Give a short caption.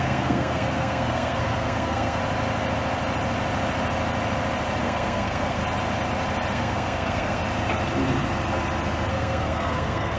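International DT466 inline-six turbo diesel of a dump truck running steadily while its hydraulic hoist raises the dump bed.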